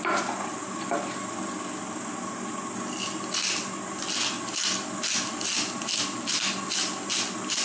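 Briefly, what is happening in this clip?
A marble pestle working herbs in a stone mortar.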